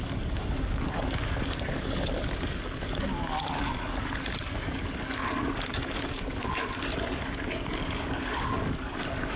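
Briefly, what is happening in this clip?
Mountain bike rolling fast down a loose, rocky gravel track: tyres crunching over stones and the bike rattling over the bumps, with wind rumbling on the microphone.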